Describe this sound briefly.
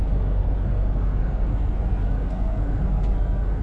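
Scania R520 truck on the move: its diesel engine drones steadily under a constant rumble of tyre and road noise, with no sudden changes.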